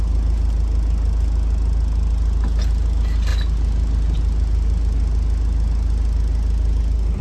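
Four-wheel-drive vehicle under way, a steady low rumble of engine and road noise that gets louder about seven seconds in.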